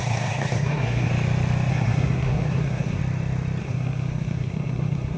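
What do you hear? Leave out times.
Quad bike (ATV) engine running steadily as the machine drives off.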